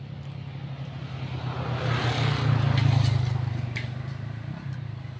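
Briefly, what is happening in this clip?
A motor vehicle passing.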